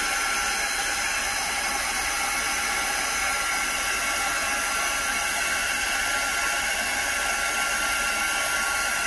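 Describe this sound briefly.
Small handheld craft heat gun running steadily, blowing hot air to dry decoupage medium on napkin-covered paper: a constant blowing hiss with a thin, steady whine.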